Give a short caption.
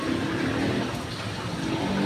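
A metal spoon scraping and clinking against a wok as sauce is scooped out.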